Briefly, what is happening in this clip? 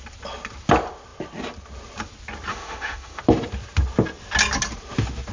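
Metal adjustable wrenches clicking and clinking against the nut of a flexible faucet supply line and its shut-off valve as the nut is tightened, one wrench holding the valve as a backup while the other turns. Scattered, irregular metallic clicks and knocks.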